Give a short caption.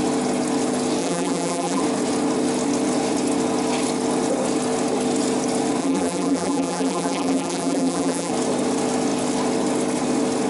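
Aquarium pump running with a steady two-tone hum over a constant wash of moving water, with a few faint ticks.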